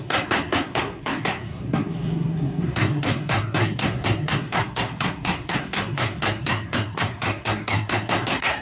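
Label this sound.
hammer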